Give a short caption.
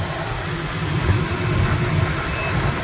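Belt-driven blower of a rooftop HVAC unit running on its new 5 HP, 460 V three-phase, 1800 RPM motor.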